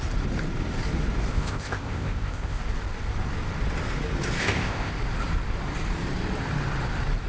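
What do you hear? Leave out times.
Kawasaki Ninja 400's parallel-twin engine running under a heavy, steady rumble of road and traffic noise.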